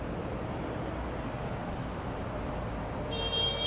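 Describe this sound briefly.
Steady low rumble of a Boeing 777-300ER's GE90 jet engines in flight, heard from the ground at a distance.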